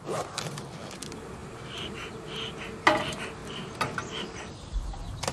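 Honeybees buzzing steadily around a hive, with several sharp knocks and clicks from hive handling, the loudest about two and a half seconds in.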